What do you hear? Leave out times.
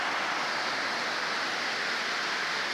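Heavy rain falling, a loud, steady hiss that never lets up.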